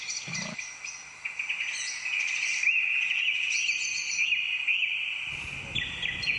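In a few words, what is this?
wild animal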